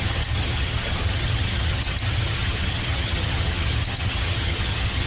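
Computer mouse clicked three times about two seconds apart, each a quick double tick of button press and release, over a steady low hum.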